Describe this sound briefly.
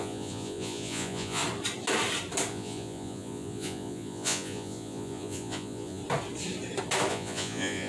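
Irregular knocks and clatters of dishes and meat being handled at a kitchen sink, some sharp and loud, over a steady low hum.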